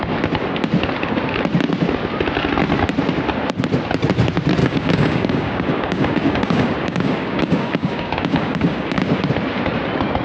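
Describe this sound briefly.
Fireworks display in a dense, continuous barrage.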